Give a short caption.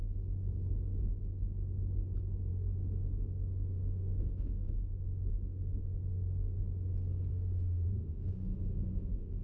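Cabin sound of a Stage 3 2020 Subaru WRX STI with a turbo-back exhaust: the turbocharged 2.5-litre boxer four makes a steady, deep exhaust rumble while driving.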